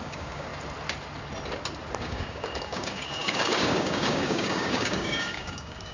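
Diesel engines of the recovery trucks drone steadily; about three and a half seconds in, a loud rushing crash lasting about two seconds as the overturned semi-truck is pulled back onto its wheels and its spilled white load pours off. A thin high whine holds through the second half.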